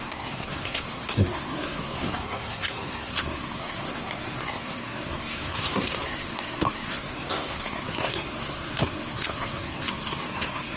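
Hands tearing apart a whole roasted chicken, with scattered short crackles and ticks of skin and meat pulling off and a knock about a second in. A steady faint high-pitched tone runs underneath.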